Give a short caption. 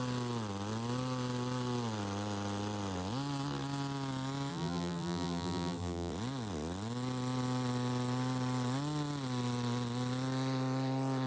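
Stihl 034 Super two-stroke chainsaw, rebuilt with the base gasket deleted and a ported muffler, run at high revs.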